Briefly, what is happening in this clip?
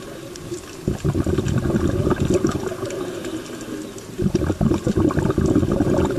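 Scuba regulator exhaust.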